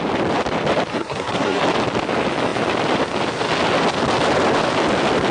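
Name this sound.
vehicle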